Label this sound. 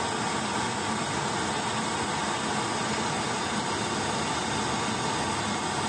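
blowtorch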